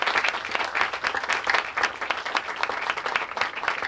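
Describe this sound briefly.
Audience applauding: many people clapping hands in a dense, steady patter.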